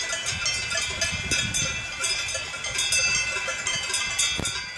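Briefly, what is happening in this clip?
Many cowbells on a herd of cows ringing continuously and unevenly as the animals walk along, with the tones of the different bells overlapping: cattle being moved between alpine pastures.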